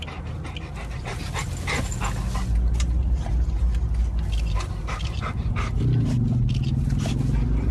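Golden retriever panting, quick breathy huffs over the steady low rumble of a car cabin on the move. A low wavering sound rises and falls in the last few seconds, then everything cuts off abruptly.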